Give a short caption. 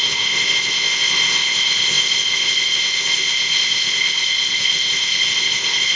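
F-15E Strike Eagle's twin jet engines idling on the ground: a steady high-pitched whine with several held tones that do not change in pitch or level.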